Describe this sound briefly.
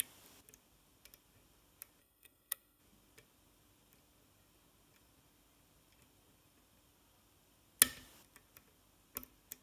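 Single-pin picking of an oval pin-tumbler cylinder lock with a hook pick and tension wrench.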